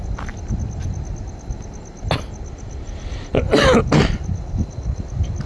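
Footsteps walking on a paved path, with two short coughs close together about four seconds in.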